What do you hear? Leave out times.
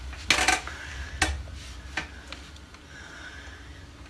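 Scattered light clicks, taps and rustles of hands handling an alternator stator wire with bullet connectors, feeding it through the hole in the crankcase.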